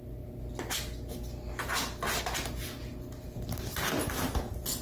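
A rat terrier pawing and scratching at a closed cardboard shipping box: several short scratchy rustles, the loudest about two seconds in and again around four seconds.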